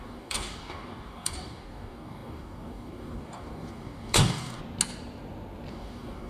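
Bus factory noise: a steady hum with a few sharp knocks and clanks, the loudest a heavy thump about four and a half seconds in, like a door or panel shutting.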